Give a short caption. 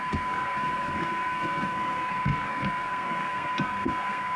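Rotel RVC240 FM CB radio's speaker playing one steady test tone over receiver hiss: the signal generator's modulation received and demodulated while the receive coils are aligned. A few light knocks from handling the set.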